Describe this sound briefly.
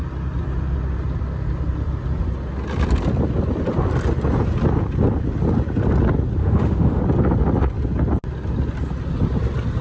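Road traffic noise: motor vehicle engines running and passing.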